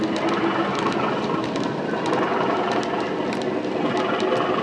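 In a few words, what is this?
model train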